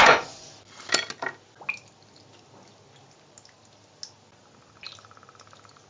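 A ceramic plate set down on a stone countertop with one sharp clack, followed by a few lighter clicks and taps. Later come faint ticks and a brief thin trickle of sauce poured from a spouted bottle onto the meat.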